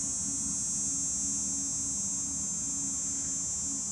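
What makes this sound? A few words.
jet aircraft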